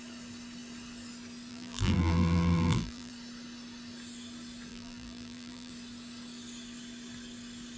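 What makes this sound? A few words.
desoldering gun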